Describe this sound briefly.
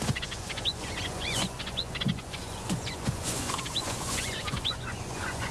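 Birds chirping and calling.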